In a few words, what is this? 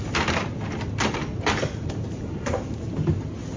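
plastic crates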